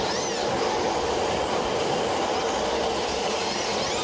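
Several RC drift cars sliding in a line on a smooth indoor floor: a steady hiss of hard plastic tyres scrubbing the surface, with electric motor whines rising and falling as the cars rev, once about half a second in and again near the end.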